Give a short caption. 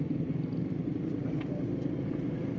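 Motor scooters running at riding speed in a group, their engines droning steadily, with a few light clicks and rattles.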